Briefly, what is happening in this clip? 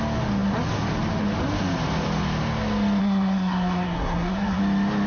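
Engine of a pre-1965 saloon race car at racing speed, heard on board. The engine note climbs and falls repeatedly, with several sharp drops and long rises, as the car accelerates and slows through the corners.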